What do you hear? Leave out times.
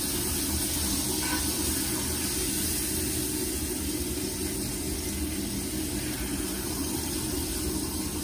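Steak searing in a hot skillet, sizzling steadily over a constant low hum.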